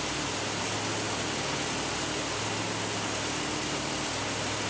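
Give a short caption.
427-cubic-inch LS V8 on an engine dyno, running at a steady idle. After a cut it makes a dyno pull.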